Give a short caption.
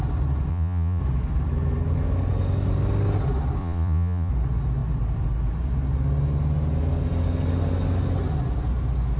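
Turbocharged 2.5-litre flat-four of a 2005 Subaru Forester XT with a VF39 turbo, heard from inside the cabin, pulling through the gears. Its note rises and drops several times between shifts, with the GrimmSpeed bypass valve venting boost as the throttle closes.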